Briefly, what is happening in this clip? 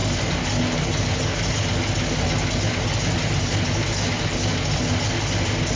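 A 1964 Pontiac GTO's 428 V8, bored 30 over, idling steadily, heard through its exhaust.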